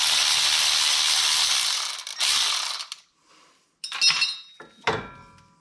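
A Milwaukee M12 cordless electric ratchet runs steadily for about two seconds, then briefly again, spinning the brake hose's banjo bolt out of the rear brake caliper. A few light metal clinks follow near the end as the bolt and hose fitting come free.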